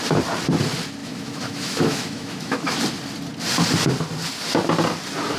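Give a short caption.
Thin plastic garbage bag crinkling and rustling as a monkey pulls and pushes at it over the garbage can, with irregular sharp crackles and knocks.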